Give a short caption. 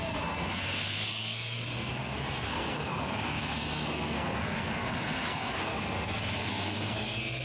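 Cycle-race team support cars with bikes on their roof racks driving past one after another, with engine and tyre noise and a steady rushing sound throughout.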